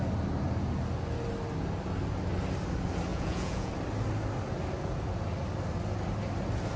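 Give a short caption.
Cabin sound of a 2004 NABI 40LFW transit bus under way: its Detroit Diesel Series 50 diesel engine drones low, swelling and easing several times as the bus pulls and slows, over road rumble with a few light knocks and rattles.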